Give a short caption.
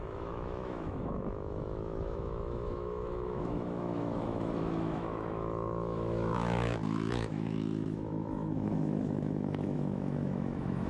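Road vehicles passing close by, among them a pickup truck towing a utility trailer, their engines running with a pitch that rises and falls as they go by.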